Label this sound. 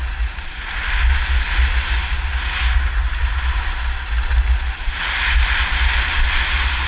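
skis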